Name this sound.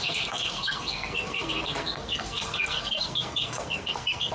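chickens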